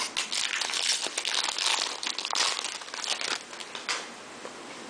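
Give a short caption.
Foil wrapper of a Bowman jumbo baseball card pack being torn open and crumpled by hand.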